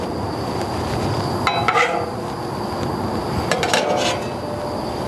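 Stainless-steel taco rack clinking and rattling as pancakes are pressed into its slots, in two short clusters about two seconds apart. A steady background hiss runs underneath.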